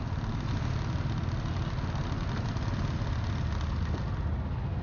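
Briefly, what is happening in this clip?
Steady noise of a vehicle driving through road traffic, mostly a low rumble.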